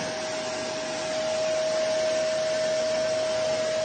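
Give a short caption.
Black Goblin ECV002B-19 cylinder vacuum cleaner running on carpet, a loud rushing suction noise with a steady motor whine.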